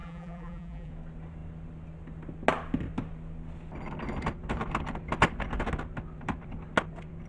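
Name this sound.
heat gun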